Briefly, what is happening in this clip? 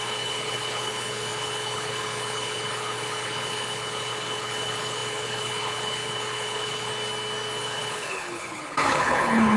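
Electric podiatry nail drill with a metal burr running at a steady speed with a constant whine as it grinds down a toenail.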